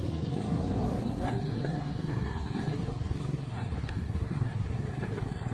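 Motorcycle engine running steadily while driving a motorbike-powered becak (passenger tricycle cart) along the road.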